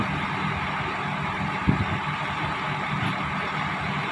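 Heavy diesel engine idling steadily, with a single short knock about two seconds in.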